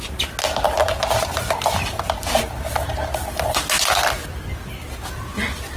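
Small hollow plastic toy ball rolling across a hard wooden floor, with a steady hollow tone and many small clicks. A cluster of louder knocks comes about four seconds in, and then the rolling stops.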